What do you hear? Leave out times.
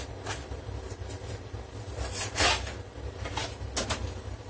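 Scattered clicks and knocks of objects being handled and moved about while searching.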